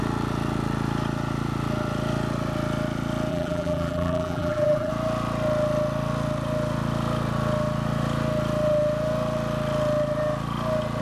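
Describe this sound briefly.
Walk-behind tractor engine running steadily under load as the tractor drives a power barrow heavily loaded with wet composted manure.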